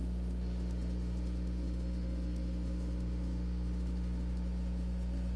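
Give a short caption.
Steady electrical mains hum: a low, unchanging buzz made of many evenly spaced overtones.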